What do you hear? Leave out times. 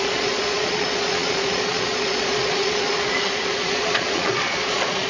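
CNC beam drilling machine running and drilling steel: a steady motor and spindle whine over a noisy mechanical hiss, with scattered small clicks.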